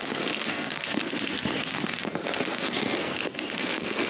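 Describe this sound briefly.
Many fireworks and firecrackers going off at once: a dense, unbroken crackle of overlapping bangs and pops with no pause.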